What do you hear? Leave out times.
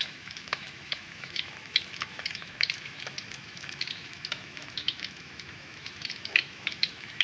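Yellowtail scad deep-frying in hot oil in a wok, now cooked through: a steady sizzle with frequent sharp crackles and pops of spattering oil.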